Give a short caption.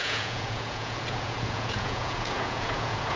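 Hands packing and spreading moulding sand in a metal moulding box.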